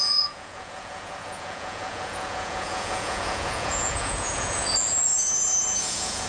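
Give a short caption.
Liebherr mobile crane driving slowly past.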